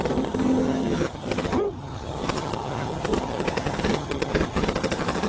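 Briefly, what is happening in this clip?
KTM enduro dirt bike engine running while being ridden, its revs rising and falling with the throttle.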